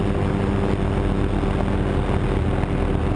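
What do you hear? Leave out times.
Helicopter engine and rotor running steadily, heard from aboard: a constant droning hum under a rushing noise.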